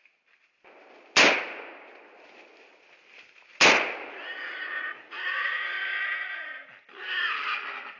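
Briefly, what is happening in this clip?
Three gunshots from a hunting shotgun.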